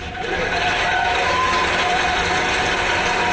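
Audience applause from an awards-show broadcast, played through a TV's speakers and picked up by a room microphone. It swells in during the first second and then holds steady, with a few faint cheers in it.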